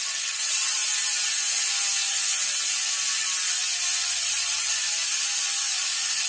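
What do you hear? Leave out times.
Genova Maverick Big Dipper rear hub with a six-pawl freehub, freewheeling as the rear wheel coasts: a loud, rapid buzz of pawl clicks like crickets. It slowly falls in pitch and fades as the wheel winds down.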